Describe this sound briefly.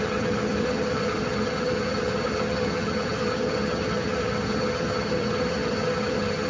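Vacuum cleaner motor running continuously: a steady rush of air with constant whining tones, unchanging in pitch and loudness.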